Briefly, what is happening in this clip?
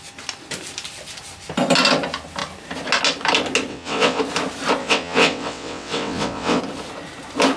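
Ratchet and socket tightening the locking nut on a washing machine motor's mounting bolt.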